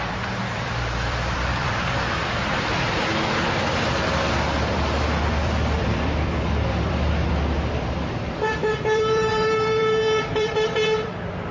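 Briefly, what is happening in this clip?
Semi-truck air horns tooting in quick runs of short blasts.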